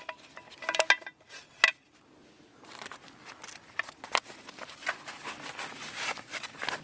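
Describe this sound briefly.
Small metal camp shovel scraping and chopping through wet ash and charred wood, with crunches and metallic clinks against stones, burying the doused campfire.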